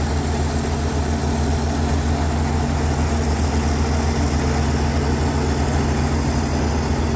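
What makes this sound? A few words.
bulldozer engine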